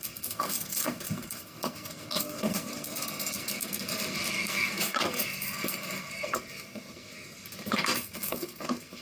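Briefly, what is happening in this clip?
Galvanized wire mesh (hardware cloth) being handled and cut with tin snips: irregular snips, clicks and metallic rattles of the mesh.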